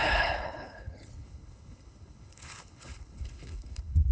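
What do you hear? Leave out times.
A hiker's heavy breathing.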